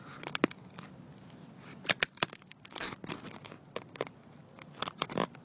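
Handling noise on a phone's microphone: a run of sharp clicks, short scrapes and rustles with the tricopter's motors silent, as the camera phone or the landed craft is handled.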